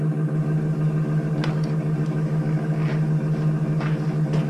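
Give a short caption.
An engine idling steadily.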